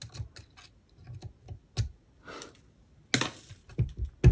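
Light scattered metal clicks and a brief scrape as pin fragments are worked out of the keyway of a drilled euro cylinder lock with a pin remover. Near the end, loud sharp hammer taps on the cylinder begin, knocking the pins down.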